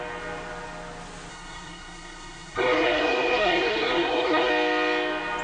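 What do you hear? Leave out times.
Diesel freight locomotive's air horn sounding the grade-crossing signal, long, long, short, long, each blast a chord of several notes at once. A steady low drone runs underneath.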